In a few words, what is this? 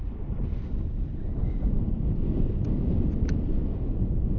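wind noise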